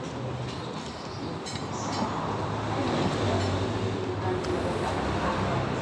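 Steady road traffic noise, with an engine growing louder about one and a half seconds in and easing off near the end. A few light clinks of a metal fork and spoon against a plate are mixed in.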